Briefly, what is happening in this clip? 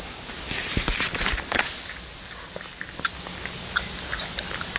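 A small dog licking and chewing with its mouth, wet clicks and smacks at irregular intervals.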